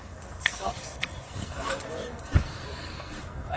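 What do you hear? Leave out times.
A 1/10-scale electric RC rock crawler, a Vanquish-chassis Axial SCX10 II, creeping over rocks: a thin, high electric motor and gear whine.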